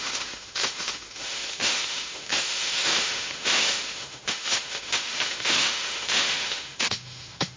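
Machete chopping and slashing through brush and undergrowth: a series of sharp strikes, about one every two-thirds of a second, with leaves rustling between them.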